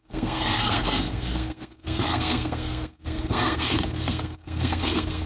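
Sharpie marker tip dragged across paper in four long strokes of about a second each, with short pauses between them.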